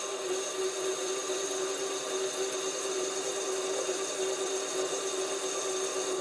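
SC2 mini lathe running, with a parting-off tool being fed steadily into a spinning aluminium rod: a steady whine from the lathe's motor and drive over the even hiss of the cut.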